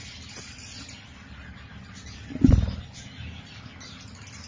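Rustling and scraping inside a clay-pot lovebird nest lined with dry grass, with one dull thump a little past the middle.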